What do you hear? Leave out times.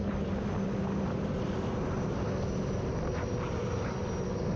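Sea-Doo RXP-X 300 jet ski's supercharged three-cylinder Rotax engine, fitted with a free-flow exhaust, running under way.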